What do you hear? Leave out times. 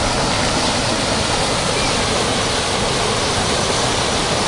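Steady, even rush of falling water from a small waterfall pouring over rock slabs in the forest.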